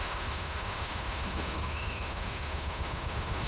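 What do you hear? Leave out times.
Steady, high-pitched insect drone over a low rumble.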